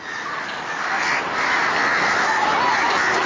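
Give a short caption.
WAP-4 electric locomotive approaching, its running noise growing steadily louder.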